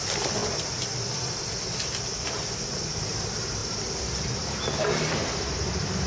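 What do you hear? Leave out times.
Steady, high-pitched chirring of insects, with a few faint clicks.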